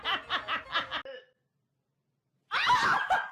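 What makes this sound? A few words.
laughter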